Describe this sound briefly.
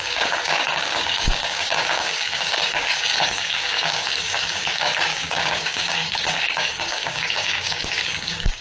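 Curry leaves, dried red chillies and urad dal sizzling and crackling in hot oil in an aluminium kadai, with sharp pops now and then: a South Indian tempering (tadka) being fried.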